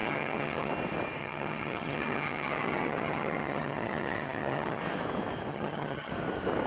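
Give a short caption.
Airbus A330-200 turbofan engines running at low thrust as the jet taxis and lines up: a steady roar under a high fan whine that drifts slowly in pitch.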